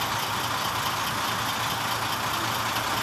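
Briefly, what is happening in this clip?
Heavy diesel dump truck engines running steadily.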